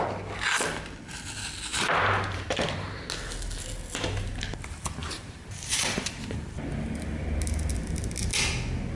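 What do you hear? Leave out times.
Old, dry wood being pried and torn off a blade's tang by hand: a series of irregular sharp cracks and tearing snaps as the remains of the wooden handle split away.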